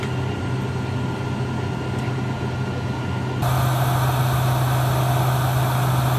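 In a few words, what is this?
aircraft engine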